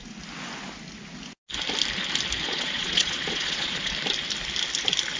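A small trickle of water running and dripping down a crevice between boulders: a steady splashing hiss with fine drips. It starts abruptly about one and a half seconds in, after a quieter stretch.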